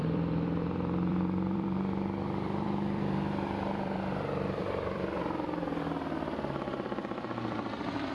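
Mack semi truck's diesel engine running hard under load, pulling a weight-transfer sled. Its note holds steady at first, dips around seven seconds in and climbs again near the end.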